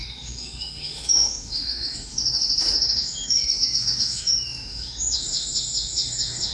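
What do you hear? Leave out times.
Small songbirds chirping and trilling in a steady stream of calls, played from a garden-bird video through laptop speakers.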